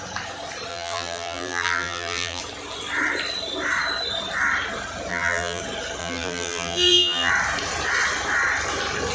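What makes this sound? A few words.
crow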